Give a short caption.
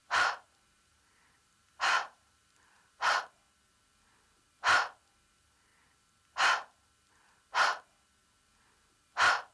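The phonics sound /h/ said over and over as a short, voiceless, breathy puff, like panting out of breath.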